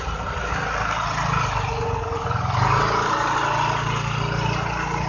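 Steady low engine hum, growing louder through the middle and easing off near the end.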